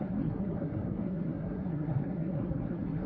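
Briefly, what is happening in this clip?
Diesel multiple-unit train's engine heard from inside the carriage, running with a steady low drone as the train pulls away and picks up speed.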